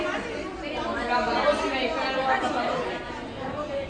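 A group of schoolchildren chattering, several voices talking over one another at once, with no single voice clear.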